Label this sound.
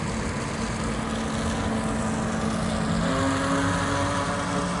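RC boat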